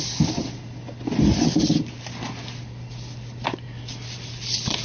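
Comic books and a cardboard shipping box being handled: bursts of paper and cardboard rustling, a louder scrape with a low buzzy tone about one and a half seconds in, a single sharp click near the middle, and more rustling near the end. A steady low hum sits underneath.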